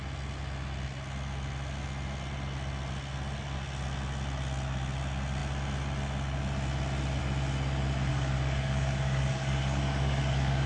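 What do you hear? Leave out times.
Kubota L4508 tractor's diesel engine running steadily under load as it pulls a tine cultivator through ploughed soil, growing louder as the tractor draws near.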